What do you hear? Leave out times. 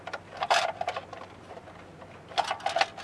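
Hard plastic parts of a camping lantern being handled and fitted together: a string of light clicks and clatters.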